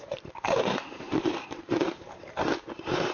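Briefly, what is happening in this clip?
Ice cubes coated in matcha powder being bitten and chewed close to a clip-on microphone: a dense run of sharp, crisp cracks and crunches.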